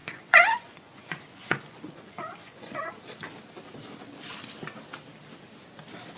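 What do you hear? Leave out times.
Young kittens mewing.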